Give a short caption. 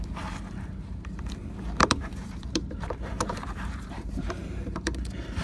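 Small clicks and scrapes of a straight pick being worked into a seat belt anchor to push in its retaining tab.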